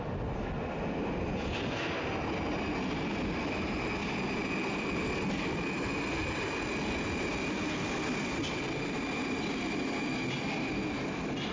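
Moskva-2020 (81-775/776/777) metro train pulling in alongside the platform: a steady rumble of wheels on rail with a high steady whine, and a few light clicks as the wheels run over rail joints. Another tone comes in near the end.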